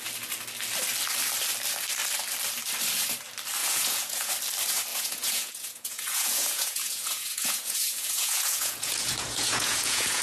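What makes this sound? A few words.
plastic bags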